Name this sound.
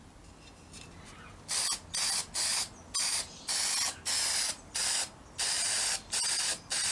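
spray can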